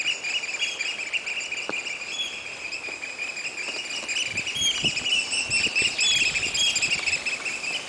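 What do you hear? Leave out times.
Eurasian oystercatchers piping.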